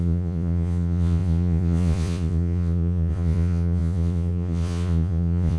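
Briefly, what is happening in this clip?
Cummins ISL9 diesel engine of a 2011 Orion VII 3G transit bus running under way with a steady low drone.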